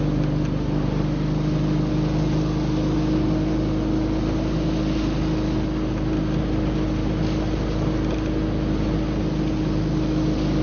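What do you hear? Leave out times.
Tow boat's engine running at a steady speed, a constant drone that holds its pitch throughout, with the rushing of the wake beneath it.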